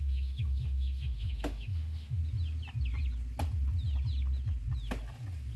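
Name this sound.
bird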